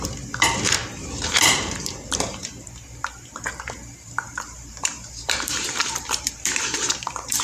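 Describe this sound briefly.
Wooden spoon stirring and mashing thick rice in a stone-coated pot, scraping and knocking against the pot's sides in irregular strokes, with a few sharper knocks.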